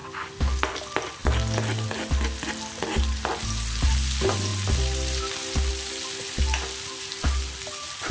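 Sliced shallots and garlic sizzling in hot oil in a non-stick wok, with a spatula repeatedly scraping and stirring them. The sizzle grows louder about three and a half seconds in.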